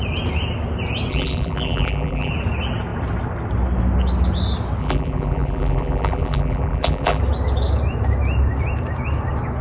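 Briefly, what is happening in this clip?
Songbirds chirping, with many short repeated notes over a low steady rumble.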